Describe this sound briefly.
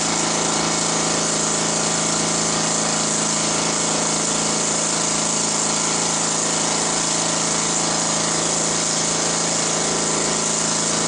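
Ragwing Stork ultralight's propeller engine running fast and steady.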